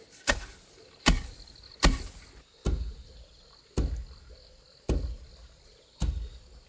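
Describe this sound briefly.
Pounding paddy rice in a wooden mortar to hull it.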